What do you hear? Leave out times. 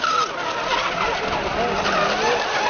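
Several electric RC racing hydroplanes running flat out, their motors whining at several wavering, shifting pitches over a hiss of spray.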